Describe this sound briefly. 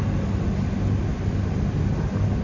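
Steady low mechanical hum and rumble of urban background noise.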